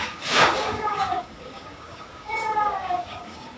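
A brief noise about half a second in, then a cat meowing faintly twice, each meow falling in pitch.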